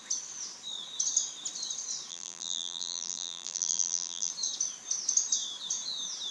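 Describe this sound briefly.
Forest chorus of dense, continuous high-pitched chirping, with a few short high whistles.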